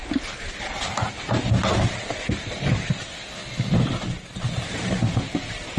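An Asian elephant shoving a large hanging tyre with her trunk and foot: irregular knocks and dull thumps, the loudest cluster about two seconds in.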